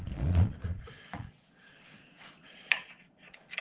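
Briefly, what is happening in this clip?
Quilting-frame parts and tools being handled during assembly.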